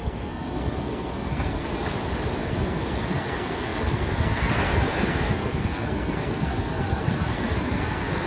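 Sea surf breaking and washing up a sandy beach in a steady rush, with wind buffeting the microphone; the surge swells about four and a half seconds in.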